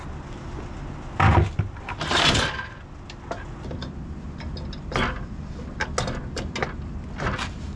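A DeWalt DWS780 12-inch sliding miter saw is set down onto a metal stand with a heavy clunk about a second in. It then scrapes as it is shifted, and a string of light metallic clicks and taps follows as its base is lined up over the mounting bolts.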